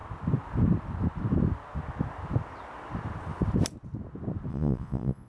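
Golf driver striking a teed ball, one sharp crack about three and a half seconds in, over low rumbling wind gusts on the microphone.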